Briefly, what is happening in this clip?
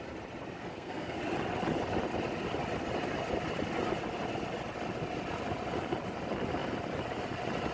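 Golf cart running along a paved road, with steady motor, road and wind noise.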